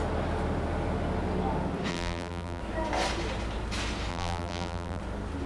保護廟, Jinhu Township - In the temple
In the temple, Birds singing, Construction Sound
Zoom H2n MS +XY
金門縣 (Kinmen), 福建省, Mainland - Taiwan Border